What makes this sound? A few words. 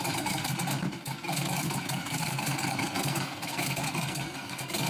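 radial engine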